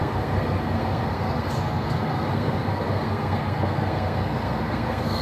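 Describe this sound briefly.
JR Shikoku diesel limited express train creeping into the platform, its engines running with a steady low drone.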